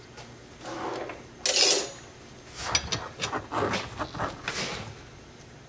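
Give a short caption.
Metal mountain board truck parts and hand tools clicking and clanking irregularly as the hanger, bushings and kingpin are fitted together and the kingpin nut is tightened with a wrench.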